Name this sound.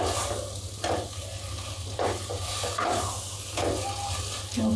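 stirring spatula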